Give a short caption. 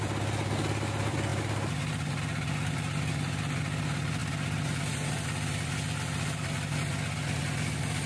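Band sawmill machinery running steadily with a low, engine-like hum.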